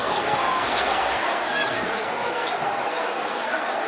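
Basketball arena game sound: a steady crowd din with a ball being dribbled on the hardwood court, and a few short high sneaker squeaks.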